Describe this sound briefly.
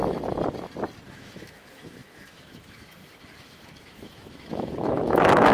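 Wind buffeting and rumbling on the Yi 4K action camera's built-in microphone as it moves along the street.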